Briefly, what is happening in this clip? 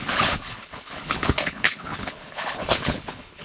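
Folded camping cot being worked into its heavy canvas carry bag: fabric rustling and scraping, with irregular clicks and knocks from the cot's frame.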